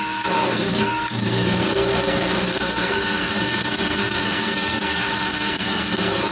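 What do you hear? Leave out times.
Mini mill running a drill bit into a metal plate.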